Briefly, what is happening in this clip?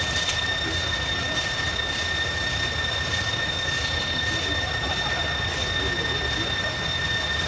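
Steady insect drone in the forest: a thin, unbroken high whine over a hiss.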